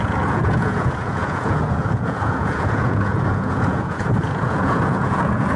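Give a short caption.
Small boat's hull dragged over a dirt and gravel road, a loud steady rumbling scrape.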